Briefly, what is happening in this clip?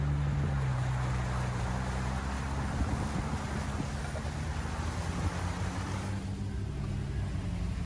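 Off-road vehicle driving through muddy puddles. A steady engine hum.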